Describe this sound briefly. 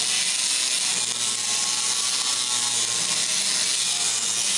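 Angle grinder with a cutting disc running under load as it cuts slots into a steel bar, the motor's pitch wavering as the cut bites and eases.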